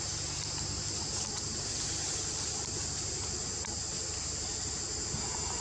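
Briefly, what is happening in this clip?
Steady insect chorus: a constant high-pitched shrill drone.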